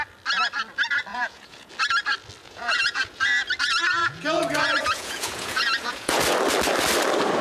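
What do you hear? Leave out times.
A flock of pink-footed geese calling overhead.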